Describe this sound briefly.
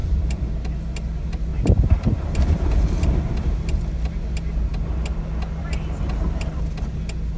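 Car engine idling, a steady low hum heard from inside the cabin, with storm waves breaking against the sea wall outside.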